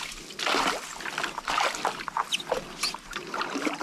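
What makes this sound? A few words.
water splashing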